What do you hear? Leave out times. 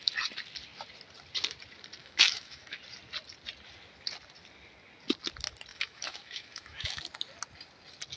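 Footsteps of several hikers crunching and crackling over dry leaf litter and twigs on a forest floor, as irregular snaps over a steady high hiss.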